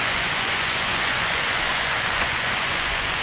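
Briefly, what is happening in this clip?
Water rushing over rocks in a stream below a small waterfall.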